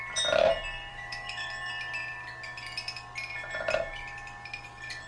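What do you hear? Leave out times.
Hanging metal chimes ringing, many overlapping bright tones struck lightly and left to sound.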